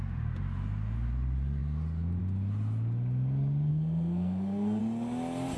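Twin-turbo 2JZ-GTE inline-six of a 700 hp 1998 Toyota Supra pulling hard in gear, heard from inside the cabin: its pitch rises steadily for about five seconds, then drops sharply as the throttle is lifted about five seconds in.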